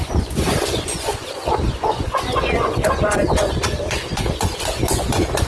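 Wooden pestle pounding in a wooden mortar, a quick series of knocks as papaya salad ingredients are crushed.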